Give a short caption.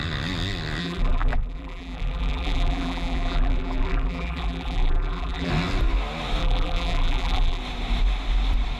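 Motocross bike engine revving up and easing off again and again, its pitch climbing and dropping with the throttle and gear changes, over a heavy low rumble.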